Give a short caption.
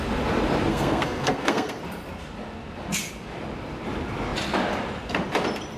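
Flywheel-driven mechanical punch press stamping sheet-metal lock plates.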